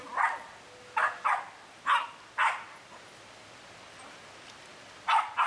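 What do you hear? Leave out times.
Small terriers barking up a palm tree at a squirrel: about ten short, sharp barks in two bunches, over a steady hiss of rain.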